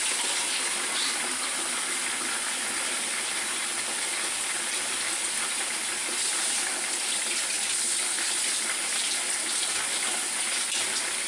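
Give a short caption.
A pork chop sizzling in hot oil inside a covered Presto electric fryer: a steady hiss with a few sharper pops.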